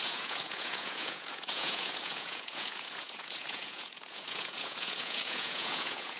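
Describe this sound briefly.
Thin white plastic carrier bag crinkling and rustling as it is handled and opened, in uneven crackles that come and go.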